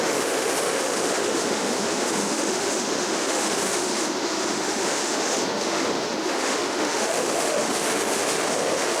Sound effects > Natural elements and explosions
gusts on plastic net 1
Gusts on plastic net. A plastic net is set in a appropriated place under a stong wind during low tide.
effect, field-recording, gale, gust, gusts, natural, net, plastic, storm, Villard, weather, wind, windy